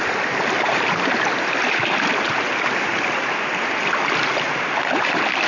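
Shallow river running steadily over stones, briefly louder about two seconds in and again near the end.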